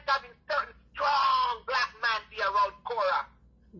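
Speech only: a woman talking in quick phrases.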